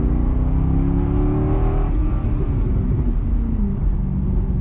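Corvette V8 heard from inside the cabin during a hard acceleration pull: the engine note climbs steadily in pitch, then the revs drop sharply about two seconds in and the engine settles into a lower, steady drone.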